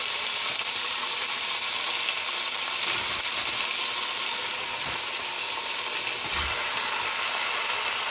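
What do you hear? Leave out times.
Ground beef sizzling steadily as it browns in a hot enameled Dutch oven.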